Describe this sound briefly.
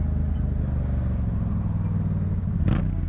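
A 2022 Yamaha MT-07's 689 cc parallel-twin engine with an aftermarket Black Widow exhaust, heard from the rider's helmet while riding. The engine runs at varying revs.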